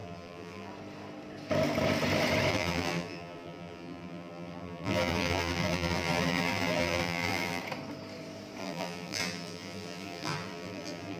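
JUKI industrial sewing machine stitching trouser fabric in two runs, the first about a second and a half long and the second about three seconds, with a steady hum in between. Two sharp clicks follow near the end.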